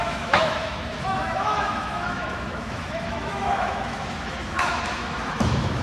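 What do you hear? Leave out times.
Ice hockey play heard from the stands of an echoing rink: a few sharp impacts from the play on the ice.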